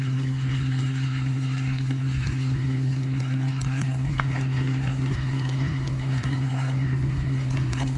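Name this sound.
boat motor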